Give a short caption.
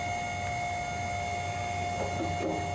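The electric hydraulic pump of a 24-volt Haulotte 5533A towable boom lift, running as the boom is lowered.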